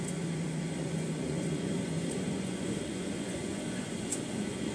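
Steady cabin noise inside a Boeing 737-900ER taxiing, with its CFM56 engines running at idle. A low steady hum stops about three seconds in.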